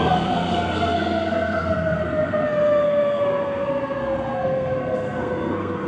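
Fire engine siren wailing as the engine drives away: one long, slowly falling wail, with a second, higher tone that rises over the first second or two and then falls.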